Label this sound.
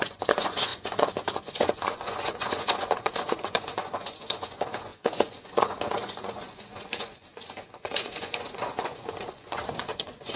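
frying fish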